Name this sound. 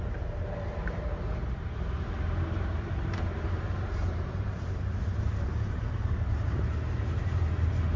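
traffic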